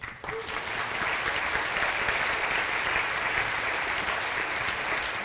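Audience applauding, starting about half a second in and holding steady.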